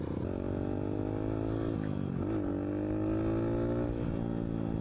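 2001 Honda XR100R's single-cylinder four-stroke engine heard from on board, pulling in gear. Its pitch climbs, dips at a shift about two seconds in, climbs again, then eases off near the end.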